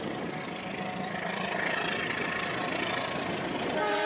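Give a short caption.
Battery-powered toy train running on its track with a motor hum.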